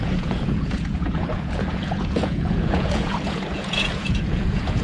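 Wind buffeting the microphone and water washing along the hull of a gaff-rigged wooden sailboat under way, with scattered small knocks and creaks and a brief squeak about four seconds in.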